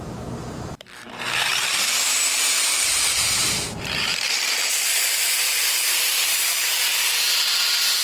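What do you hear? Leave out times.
Power sander running on a wooden surfboard, a steady hiss of the abrasive pad on wood.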